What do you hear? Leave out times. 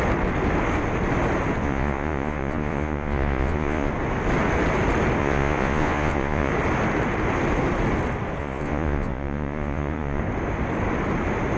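Steady rush of airflow over the onboard FPV camera's microphone on a Skysurfer RC foam plane in flight, a rough even noise with a faint constant high whine above it.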